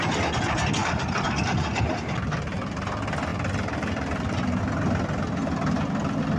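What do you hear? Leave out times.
Diesel engines of a tractor and other heavy machinery running steadily.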